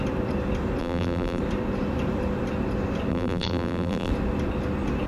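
Oven running: a steady hum with fast, even ticking, and one sharper click about three and a half seconds in.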